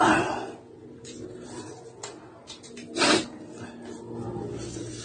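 Close-up eating sounds of a man eating rice and pork by hand: soft chewing and mouth noises with faint small clicks, and two louder short breathy sounds, one just after the start and one about three seconds in.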